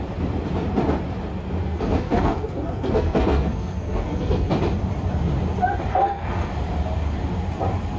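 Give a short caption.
Running noise heard inside a Tobu 60000 series electric commuter car at speed: a steady low rumble of wheels on rail, with a recurring clickety-clack as the wheels cross rail joints.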